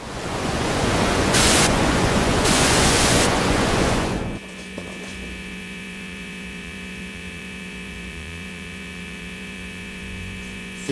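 A rush of hiss fades in and holds for about four seconds, then cuts off to a faint, steady electrical mains hum with a thin high whine above it. A short pitched sound comes in near the end.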